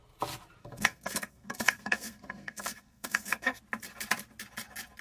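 Kitchen knives chopping onion on a wooden cutting board: quick, uneven knocks of the blades on the board, several a second, with short pauses.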